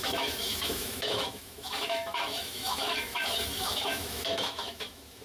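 Metal ladle scraping and clanking against a wok in quick strokes, two to three a second, as shredded vegetables are stir-fried over a high flame, with a sizzle underneath. The strokes stop about four and a half seconds in, leaving a quieter steady sizzle.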